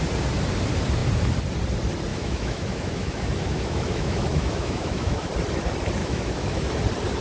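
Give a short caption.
Rushing water from a waterfall and whitewater river rapids, a steady rush with no rhythm or pitch.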